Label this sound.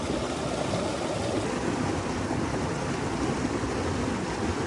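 stream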